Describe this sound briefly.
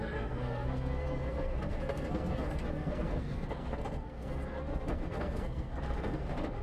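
Rally car engine heard from inside the cabin at speed on a dirt stage, revving up and dropping back again and again as it climbs through the gears, over a steady rumble of tyres on loose ground.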